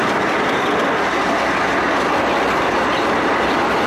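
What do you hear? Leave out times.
ZSU-57-2 self-propelled anti-aircraft gun on the move: its V-54 V12 diesel running steadily under the clatter of its steel tracks, heard from on top of the vehicle.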